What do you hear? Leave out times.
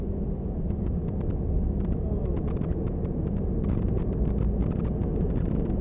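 A bus driving at steady speed, heard from inside the cabin: a constant engine and road rumble with a low hum, and frequent small rattles and clicks.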